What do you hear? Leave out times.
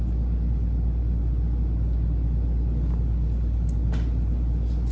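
A steady low hum, with a few faint light clicks and taps scattered through it.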